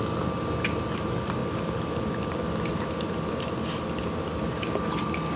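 A cat licking peanut butter off a metal spoon: faint, irregular little licking and smacking clicks, over a steady faint hum.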